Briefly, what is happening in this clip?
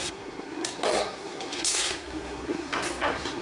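Abrasive cut-off saw (chop saw) cutting through steel bar.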